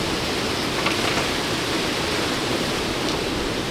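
Steady rushing noise of tropical-storm wind and rain. Near the end, gusts start buffeting the microphone.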